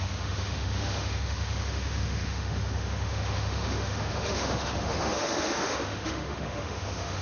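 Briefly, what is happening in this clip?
EMD GP-series diesel locomotive approaching under power, its engine giving a steady low drone.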